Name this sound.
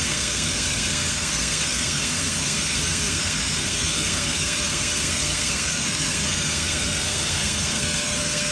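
machine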